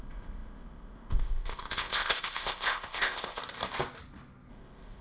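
Plastic-foil wrapper of a hockey card pack (2011-12 Panini Rookie Anthology) being torn open and crinkled, starting about a second in and lasting about three seconds, with a few faint clicks of handling before it.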